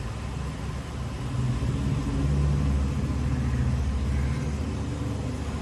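A steady low rumble that grows louder about one and a half seconds in and stays up.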